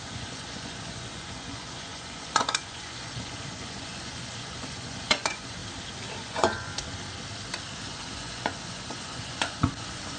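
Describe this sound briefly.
Beef and fried onions sizzling steadily in an aluminium pot, with scattered clicks of a metal ladle against the pot.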